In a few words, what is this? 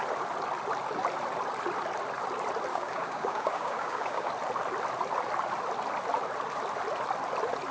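stream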